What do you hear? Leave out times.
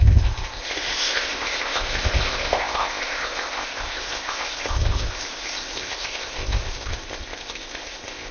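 Egg-dipped bread slices (rabanadas) frying in hot oil in a pan.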